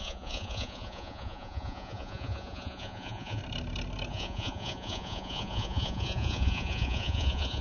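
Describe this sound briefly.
Belarus tractor's diesel engine running steadily under load while driving a PTO-powered small square baler, with the baler's mechanism clattering along.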